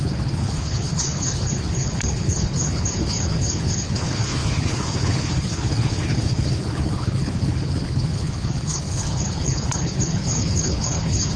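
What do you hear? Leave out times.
Outdoor ambience.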